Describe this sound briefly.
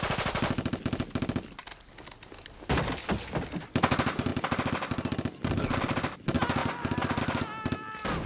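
Automatic gunfire in a film soundtrack.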